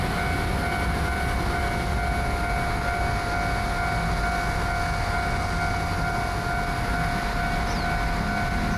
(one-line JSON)
{"title": "Sec., Zhongshan Rd., Shulin Dist., New Taipei City - On the bridge", "date": "2012-07-08 11:17:00", "description": "Traveling by train, On the bridge, Railway crossings, Traffic Sound\nSony PCM D50+ Soundman OKM II", "latitude": "24.98", "longitude": "121.40", "altitude": "28", "timezone": "Asia/Taipei"}